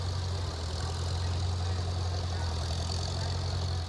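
Vintage tractor engine running steadily at low revs close by, a deep even hum that dips briefly about three and a half seconds in.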